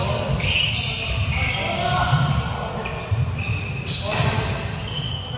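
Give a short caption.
Badminton being played in a sports hall: repeated sharp racket strikes on the shuttlecock and footwork thudding on the wooden court floor, with players' voices in the background.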